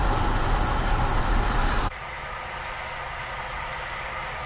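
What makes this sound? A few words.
road traffic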